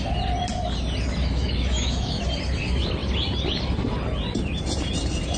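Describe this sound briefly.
Birds chirping in a rapid stream of short high notes.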